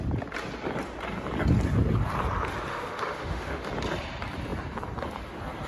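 Hockey skates scraping and carving on rink ice while a hockey stick handles a puck, with several sharp clicks of blade on puck, over a low rumble of air on the moving microphone.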